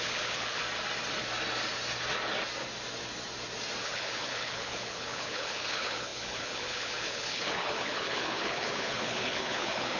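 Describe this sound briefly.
MIG welding arc crackling and hissing on mild steel.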